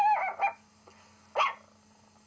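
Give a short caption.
A dog's high-pitched barks played through a laptop's speaker, coming in bursts.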